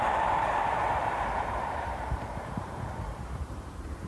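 A long, breathy out-breath, as in a qi gong exhalation, starting suddenly and fading away over about three seconds as the arms are lowered.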